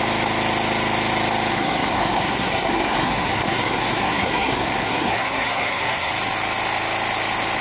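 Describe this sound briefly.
Gigant GGL-3300 petrol generator running steadily while powering an electric kettle.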